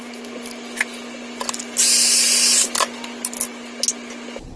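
A short spray hiss of just under a second, about two seconds in, among a few sharp clicks and taps, over a faint steady hum.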